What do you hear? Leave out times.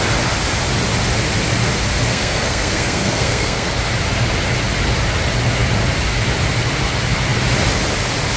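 Steady rushing noise with a faint low hum underneath, unchanging throughout.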